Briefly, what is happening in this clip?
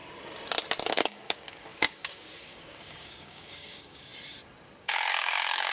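Car tyre rolling slowly over gritty asphalt and crushing small plastic toys and sweets: long stretches of grinding crunch broken by sharp cracks and crackles of breaking plastic.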